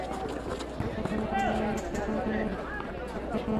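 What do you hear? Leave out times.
Distant voices of players and onlookers calling out.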